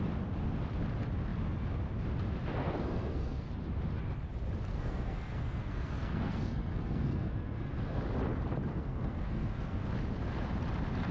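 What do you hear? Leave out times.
Wind buffeting the microphone of a skier going fast downhill, mixed with the hiss and scrape of skis on firm, track-marked snow.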